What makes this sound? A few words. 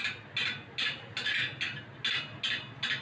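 spoked wheel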